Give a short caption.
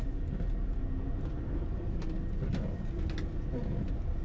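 A bus driving on a rough, partly unpaved road, heard from inside the cabin: a steady low engine drone and road rumble with frequent short rattles and knocks from the body.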